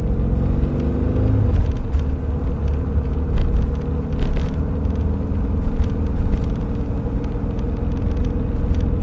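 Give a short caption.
A BMW R1250RS boxer-twin engine running under way, with a steady low rumble, heard from a recorder inside the rear seat bag.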